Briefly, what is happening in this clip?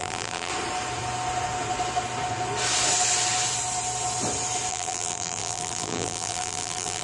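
Welding on an iron pan.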